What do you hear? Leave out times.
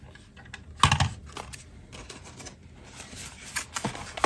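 Hands unpacking a small Tomica die-cast toy ambulance: plastic wrapping crinkling and a cardboard box being opened, with scattered small clicks and knocks as the toys are handled.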